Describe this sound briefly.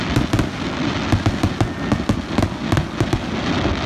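Fireworks display.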